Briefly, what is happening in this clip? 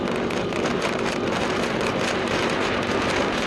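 Honda TRX420 quad's single-cylinder four-stroke engine running as the quad is ridden, with heavy wind buffeting on the microphone.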